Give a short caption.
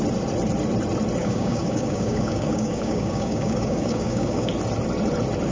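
Thick red sauce with chunks of meat boiling in a stainless steel pot on a gas hob: a steady bubbling.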